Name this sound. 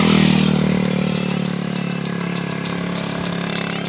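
vehicle engine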